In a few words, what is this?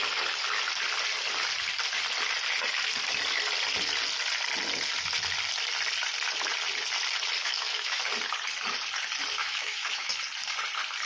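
frying oil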